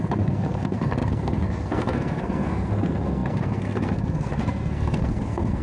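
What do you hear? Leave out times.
Alpine slide sled running down its concrete track: a steady rumble with frequent sharp clicks and knocks throughout the ride.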